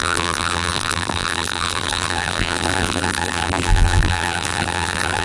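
Spinning reel being cranked steadily, a whirring, ticking rattle of its gears as the line is wound in. A couple of low bumps about three and a half seconds in.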